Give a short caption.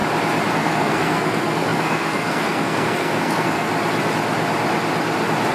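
Steady din of a poultry processing line: water spraying from overhead nozzles over the carcasses and the shackle conveyor machinery running.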